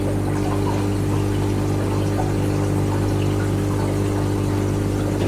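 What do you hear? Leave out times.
Reef aquarium running: a steady low hum of its pumps, with water trickling and splashing as it circulates.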